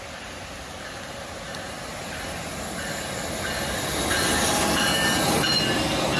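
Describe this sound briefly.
NJ Transit ALP-45DP dual-mode locomotive, running on diesel, approaching and pulling a multilevel commuter train past at track level.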